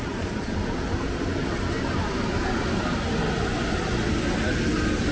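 Busy night-market street ambience: a steady low rumble with faint crowd chatter mixed in.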